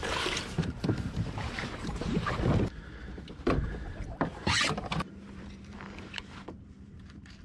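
Knocking and clattering of gear being handled in a plastic fishing kayak, hatch and hull thumps among them, for about five seconds; then it quietens to a steady low hum with a few light taps.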